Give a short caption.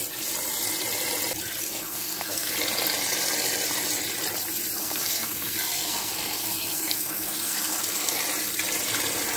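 Kitchen tap running a steady stream of cold water into a pot of water full of salted fish, splashing over the fish as a hand turns them. The fish are being soaked to draw out the salt before drying.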